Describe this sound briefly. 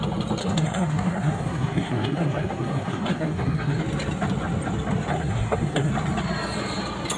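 Excavator diesel engine running steadily, with a hiss over it and a few light clicks.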